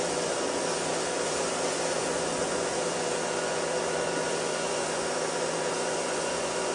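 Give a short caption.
Pressure washer running steadily, a constant motor-and-pump whir with a hiss of water spray from the wand as the truck is rinsed.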